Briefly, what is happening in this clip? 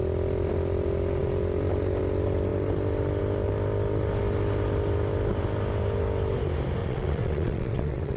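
Engine of a homemade reverse trike running under way, with road and wind noise.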